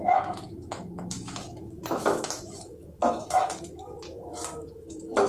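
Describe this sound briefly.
Wooden spatula stirring curry leaves in a nonstick pan: irregular scrapes and clicks against the pan with the drying leaves rustling, as the leaves are dry-roasted on low flame until crisp.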